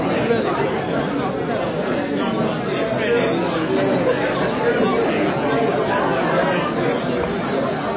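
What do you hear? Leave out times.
Crowd chatter: many people talking at once in a steady, overlapping babble of conversation, with no single voice standing out.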